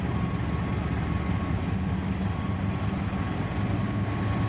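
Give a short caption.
Diesel-electric locomotive hauling a passenger train past at close range, its engine running under the steady noise of steel wheels rolling on the rails.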